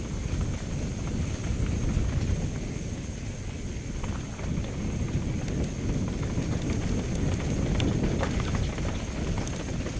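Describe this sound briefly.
Mountain bike descending a rocky dirt trail: a continuous rumble of tyres over stones and roots.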